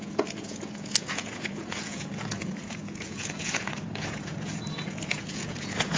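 Paper being handled as a letter's envelope is opened: irregular crinkling and rustling with many short crackles, over a steady low hum.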